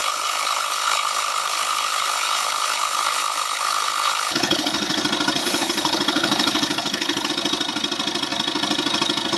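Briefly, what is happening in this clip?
Milling machine running with its cutter taking cuts across a solid cast-iron block, a steady machining noise with held tones.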